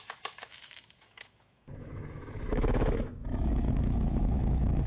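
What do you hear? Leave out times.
A quick run of about eight sharp spurts as the toy water gun fires.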